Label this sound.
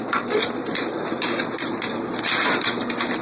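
dog claws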